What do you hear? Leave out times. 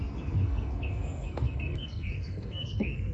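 Several birds singing and chirping, with short calls repeated all through, over a low steady rumble.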